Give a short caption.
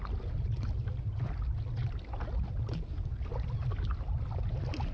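Wind rumbling on the microphone of a sea kayak under way, with frequent small splashes, drips and slaps of water around the hull and paddle.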